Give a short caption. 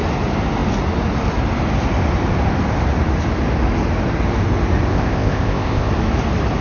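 Steady low outdoor background noise with no clear single source.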